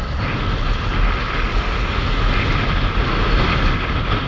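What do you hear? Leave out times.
Steady, loud wind buffeting an action camera's microphone just above choppy sea, mixed with water washing around the board.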